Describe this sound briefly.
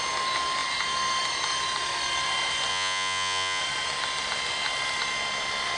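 Wltoys V912 fixed-pitch RC helicopter in flight: its brushless main-rotor motor and rotor make a steady high-pitched whine.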